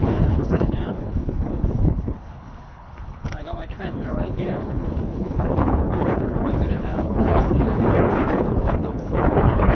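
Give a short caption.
Loud wind buffeting the microphone.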